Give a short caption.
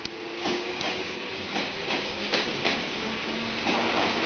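JR 211 series electric multiple unit pulling out and accelerating past: the traction motor hum rises slowly in pitch and the wheels click over the rail joints.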